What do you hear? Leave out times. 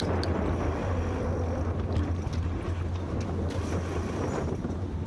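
Bicycle riding along a paved towpath, heard from a bike-mounted camera: wind buffeting the microphone over the rolling of the tyres.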